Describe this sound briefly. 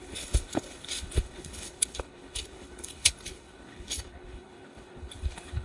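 Plastic comic bags and thin packing tape crinkling and ticking as fingers pick and pry at the tape wrapped tightly around a stack of bagged comics. Scattered small clicks and rustles.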